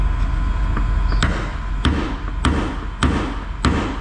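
A hammer tapping a paintless-dent-repair knockdown tool held against a car body panel. Sharp, evenly spaced taps come a little under two a second, starting about one and a half seconds in. They knock down the small raised poke marks in the metal.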